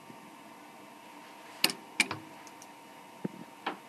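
A few sharp, isolated clicks and taps from handling the quilt and sewing machine while the fabric is positioned under the presser foot. The machine is not stitching.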